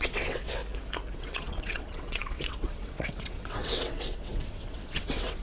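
Close-up biting and chewing of Chinese blood sausage, heard as a dense, irregular run of short mouth clicks and smacks.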